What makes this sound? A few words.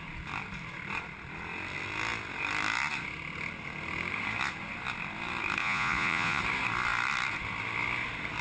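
ATV engine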